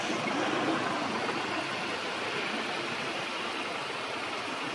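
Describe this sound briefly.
Steady, even rushing background noise with no distinct calls or events.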